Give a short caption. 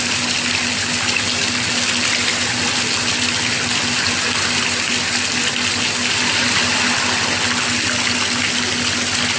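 Water cascading down a stone wall fountain and splashing into the trough at its foot.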